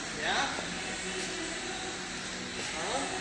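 Steady background hum of a large garage, with a few faint fixed tones in it, under two short spoken words and a child's brief voice.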